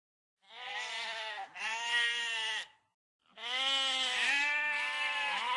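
Goats bleating: a run of long, wavering bleats, two shorter ones and then a longer stretch, with brief breaks between.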